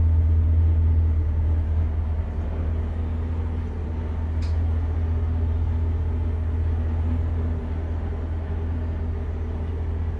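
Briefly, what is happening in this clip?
Steady low drone of the 2007 GMC C4500 truck's engine idling, heard from inside its cable splicing box body.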